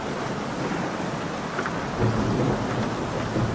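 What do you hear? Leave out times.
Steady heavy rain with rolling thunder.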